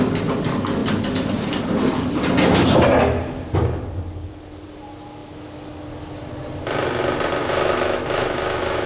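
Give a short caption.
Deve-Schindler D-series roped-hydraulic elevator.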